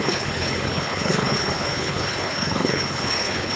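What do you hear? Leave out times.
Cat purring close up while being stroked.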